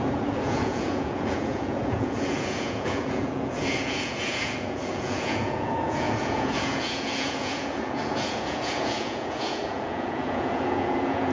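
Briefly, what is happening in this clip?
SMRT C151 metro train heard from inside the passenger car while running through a tunnel: a steady rumble of wheels on rail, with scattered clicks throughout.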